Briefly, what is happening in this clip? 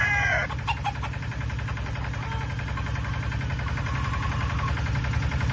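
Gamefowl roosters calling.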